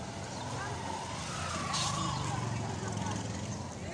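Street-market bustle with people talking, and a motor vehicle's engine growing louder and then easing off around the middle, with a short hiss about halfway through.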